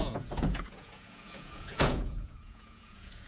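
A Tata Sumo's door slammed shut once, a single sharp bang about two seconds in.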